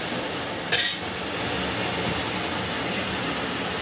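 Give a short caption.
Murukku dough deep-frying in hot oil in a metal kadai: a steady frothy sizzle, with the oil still bubbling hard, which is the sign the murukku is not yet cooked through.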